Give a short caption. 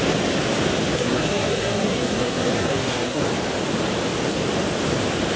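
Ocean surf on a beach, a steady even rushing with no single wave standing out.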